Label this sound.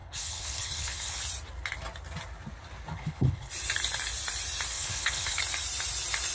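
spray can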